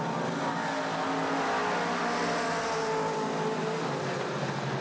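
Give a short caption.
Several late model stock cars racing around the track, their V8 engines running together. The pitch rises and falls as the cars circle past.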